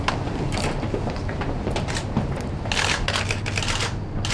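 Several DSLR camera shutters clicking: scattered single clicks, then dense rapid bursts of clicks a little past the middle and again near the end.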